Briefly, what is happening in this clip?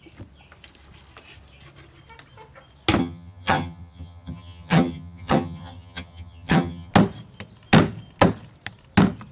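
Cleaver chopping a whole raw duck into pieces on a thick wooden chopping block.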